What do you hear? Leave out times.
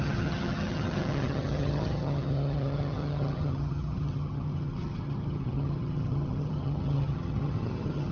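Small gasoline lawn-equipment engines running steadily: a continuous engine drone.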